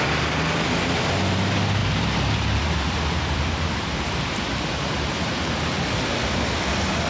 Osloer Straße, Soldiner Kiez, Wedding, Berlin, Deutschland - Osloer Straße at the corner of Grüntaler Straße - Intersection with heavy traffic
Osloer Straße at the corner of Grüntaler Straße - Intersection with heavy traffic. Osloer Straße has four lanes plus two tramway lanes in the middle.
[I used the Hi-MD-recorder Sony MZ-NH900 with external microphone Beyerdynamic MCE 82]
Osloer Ecke Grüntaler Straße - Vielbefahrene Kreuzung. Die Osloer Straße hat vier Fahrspuren zuzüglich zweier Tramgleise in der Mitte.
[Aufgenommen mit Hi-MD-recorder Sony MZ-NH900 und externem Mikrophon Beyerdynamic MCE 82]